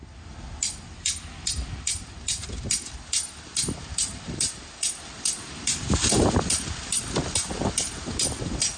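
A steady, evenly spaced clicking beat, about two and a half sharp clicks a second, over a low rumble; it all stops abruptly near the end.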